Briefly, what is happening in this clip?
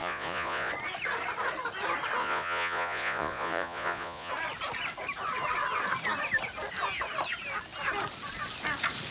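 A large flock of chickens clucking and calling.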